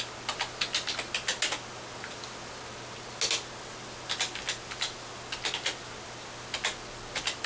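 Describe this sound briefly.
Typing on a computer keyboard: irregular runs of quick key clicks with a few short pauses.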